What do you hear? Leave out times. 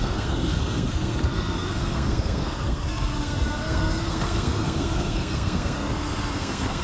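Sur-Ron L1E electric dirt bike's motor whining, its pitch rising and falling with speed, over heavy wind and trail noise heard from the rider's onboard camera.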